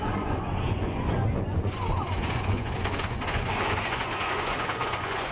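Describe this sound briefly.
Big Thunder Mountain Railroad's mine-train coaster cars rolling along the track toward the lift hill: a steady low rumble of wheels and running gear, heard from a seat on board.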